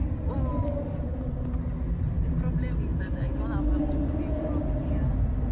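Steady low road rumble of a car driving across a suspension bridge, heard from inside the cabin, with a faint steady hum over it.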